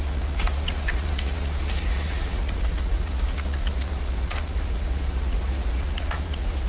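Computer keyboard keys tapped at an irregular pace, a dozen or so sharp clicks, with a steady low electrical hum underneath.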